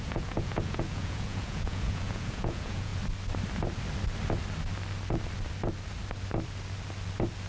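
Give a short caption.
Sharp knocks on a hard surface, struck as a sound stimulus to test the isolated dog's head's reaction to noise.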